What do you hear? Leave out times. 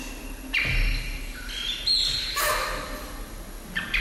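Choir boys imitating birdsong: faint, scattered chirps and short rising whistles, several calls overlapping.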